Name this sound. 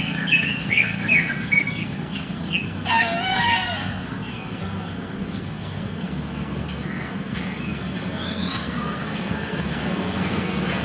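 road traffic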